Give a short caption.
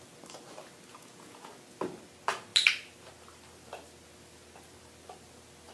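Scattered light taps and knocks of a puppy's paws and nose against a small plastic tub.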